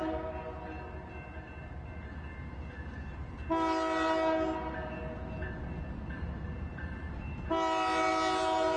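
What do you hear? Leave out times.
Freight locomotive's air horn sounding three blasts, long, short, long, each a chord of several notes. Under and after the horn, the low rumble of the approaching diesel freight train runs on steadily.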